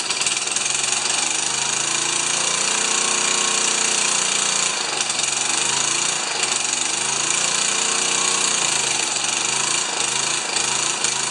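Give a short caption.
Small Tecumseh vertical-shaft four-stroke engine on a pressure washer, running just after a hard start.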